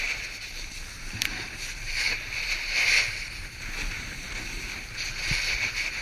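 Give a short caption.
Snowboard sliding and carving over soft snow: a hissing scrape that swells and fades with each turn.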